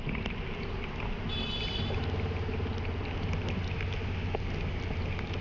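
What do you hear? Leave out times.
Bajaj Dominar motorcycle's single-cylinder engine running steadily while riding along a rain-wet street.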